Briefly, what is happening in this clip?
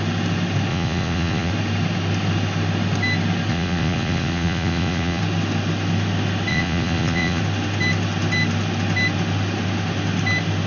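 BIYItt AF-25A air fryer running with a steady fan hum.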